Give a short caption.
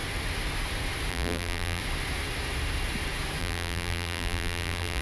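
Steady, even hiss of an Airbus A340-300 flight deck's ambient noise while the aircraft taxis slowly onto its stand: cockpit air-conditioning airflow and engine noise, unchanging throughout.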